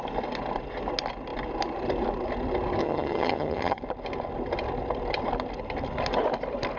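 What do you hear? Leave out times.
Mountain bike rolling fast over a rough dirt singletrack: a steady rush of tyre and wind noise with constant clattering and rattling from the bike.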